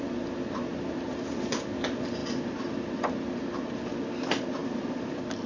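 Pet ferrets scrabbling close by: light, irregular clicks and ticks of their claws, about one a second, over a steady low hum.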